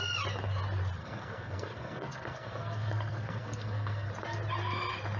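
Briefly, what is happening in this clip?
Backyard chickens calling.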